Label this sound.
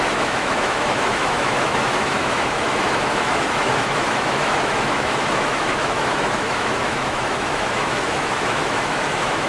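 rain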